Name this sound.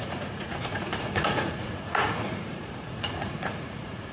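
remote control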